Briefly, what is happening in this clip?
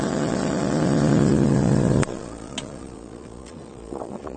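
Lexus GS300's inline-six engine running while being checked for an exhaust leak after a fix attempt.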